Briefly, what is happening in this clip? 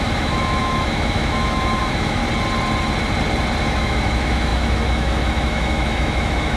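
Heavy construction equipment (crane and aerial lift) running steadily while hoisting a large glass panel.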